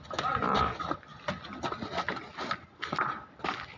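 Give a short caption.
Dairy buffalo's hooves knocking and scuffing irregularly on brick paving as it is led on a rope.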